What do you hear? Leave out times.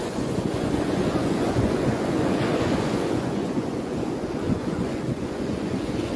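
Wind buffeting the phone's microphone over the steady wash of ocean surf breaking on a sandy beach.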